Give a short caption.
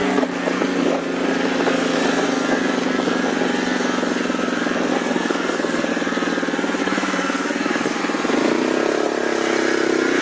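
Two-stroke Yamaha Enticer 340 snowmobile engine running hard under throttle.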